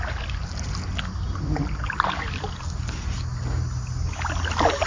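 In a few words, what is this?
canoe paddle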